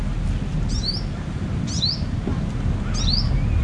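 A small bird chirping four times, about once a second, each call a quick high double note, over a steady low rumble.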